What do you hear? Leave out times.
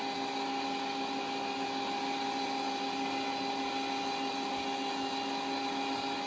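Electric meat grinder switching on and running steadily with a motor whine, grinding wilted fireweed leaves for Ivan-chai tea.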